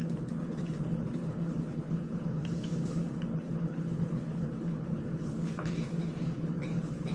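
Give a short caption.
Steady low hum of an electric desk circulator fan running.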